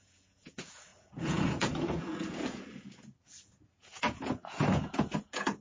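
Equipment being shifted around on a chipboard shed floor: a knock, a stretch of scraping and rustling, then a run of knocks and clatters.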